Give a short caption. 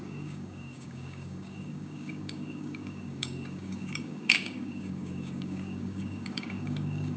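A few sharp, light clicks of a wooden handle being worked onto a razor sharpener's metal crank arm, over a low droning hum that slowly grows louder.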